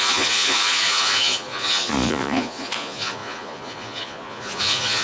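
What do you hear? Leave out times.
Small toy octopus's mechanism running with a rasping whir.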